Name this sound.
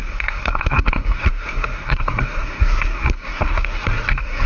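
motorcycle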